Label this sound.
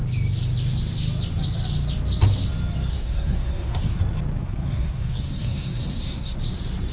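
crested jay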